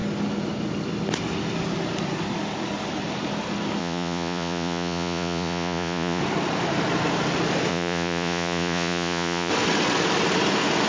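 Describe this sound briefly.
A Toyota Tacoma's 4.0-litre V6 idling steadily.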